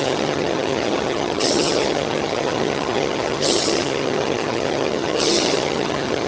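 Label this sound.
breathing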